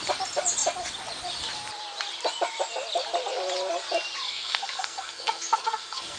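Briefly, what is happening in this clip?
Chickens clucking in a run of short, repeated calls, with a few small clicks among them.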